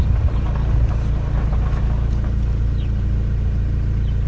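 Car engine running at low revs, heard from inside the cabin as the car rolls slowly: a steady low hum.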